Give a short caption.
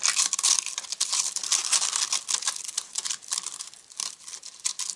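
Sandpaper rustling and crackling as it is handled and wrapped around a homemade cylinder-honing head.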